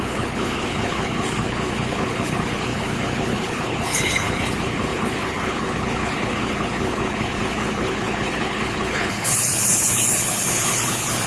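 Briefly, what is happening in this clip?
Compressed-air paint spray gun hissing in three long bursts with short breaks as paint is sprayed onto a truck's steel body panels.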